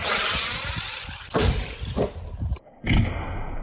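Arrma Granite 3S brushless RC monster truck flying off a ramp, with a fading noise as it goes airborne, then a hard thud as it lands about one and a half seconds in and a smaller knock soon after. The sound cuts out briefly near the three-second mark, then comes another thump as the truck lands and bounces again.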